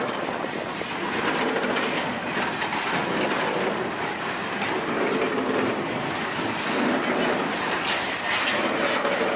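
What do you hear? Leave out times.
New Holland 282 square baler running off a tractor's PTO, its mechanism clattering steadily in a repeating rhythm.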